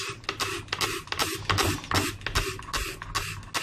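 Trigger spray bottle misting water onto a plant's leaves: rapid repeated squirts, several a second, each a short hiss.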